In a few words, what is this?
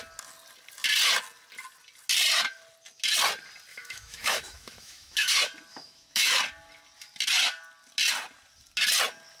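wok spatula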